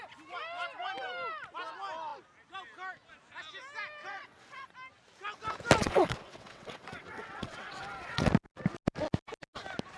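Voices shouting on the field, then a loud burst of noise about five and a half seconds in as the ball is snapped and the linemen collide, followed by several brief cutouts in the sound.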